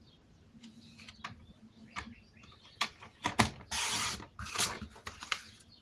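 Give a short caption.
Sliding paper trimmer clicking and rattling as its cutting head is moved along the rail to cut a strip of paper.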